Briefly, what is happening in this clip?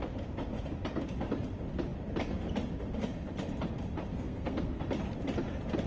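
Freight train cars (covered hoppers and tank cars) rolling past close by: a steady rumble of steel wheels on rail with frequent clicks as the wheels cross rail joints.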